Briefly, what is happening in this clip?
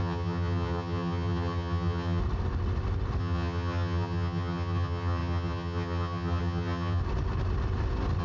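Yamaha R6 inline-four race bike idling steadily at close range, with other race motorcycles idling around it.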